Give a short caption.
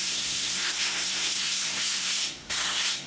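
Compressed-air blow gun hissing loudly as it is aimed at a machined aluminum part in a CNC machine's chuck.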